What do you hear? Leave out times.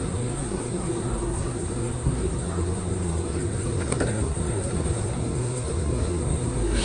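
Honey bees buzzing steadily over an open hive box, with a few sharp clicks as a metal hive tool works the wooden frames.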